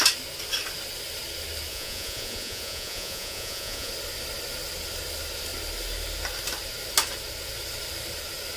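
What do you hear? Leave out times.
Chopped onions sizzling steadily as they fry in oil in an aluminium pressure cooker.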